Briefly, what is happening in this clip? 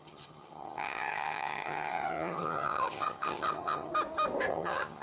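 Hen calling.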